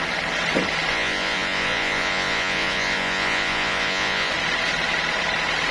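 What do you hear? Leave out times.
Sawmill saw machinery running steadily: an unbroken mechanical drone with a constant high whine.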